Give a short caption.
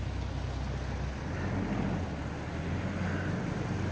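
A 4WD's engine running under steady load as it slowly drags a bogged vehicle out of mud on a recovery strap, a gentle pull rather than a snatch.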